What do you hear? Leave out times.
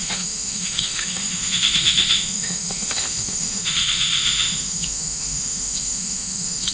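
Steady high-pitched chorus of insects.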